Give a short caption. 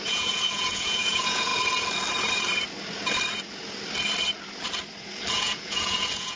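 Long-shank die grinder cutting inside the aluminium exhaust port of a Nissan RB26 cylinder head. It gives a steady high whine over a grinding hiss that breaks off and comes back several times as the tool is worked in and out of the port.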